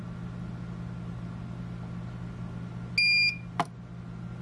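Nurture Right 360 incubator's control panel giving one short, high beep about three seconds in as its menu and minus buttons are held to change the setting, followed by a click. Under it runs a steady low hum.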